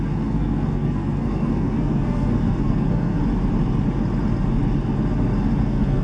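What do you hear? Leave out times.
Backhoe loader's diesel engine running steadily, heard from inside the cab as it drives, its pitch shifting a little a few times.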